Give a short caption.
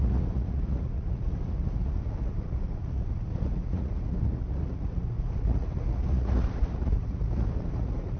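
Wind buffeting the microphone over the steady running of a 2014 Honda Valkyrie's flat-six engine cruising at highway speed, a dense low rumble with an even engine drone underneath.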